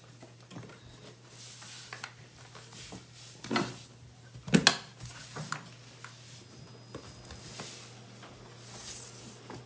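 Dishwasher's lower access panel being fitted back into place by hand: a few knocks and clicks, the loudest about four and a half seconds in, then smaller handling sounds, over a faint steady low hum.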